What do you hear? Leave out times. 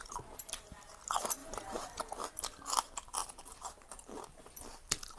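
Close-miked eating: a person crunching and chewing mouthfuls of water rice with fried prawns, raw onion and green chili, with many small mouth clicks and crunches.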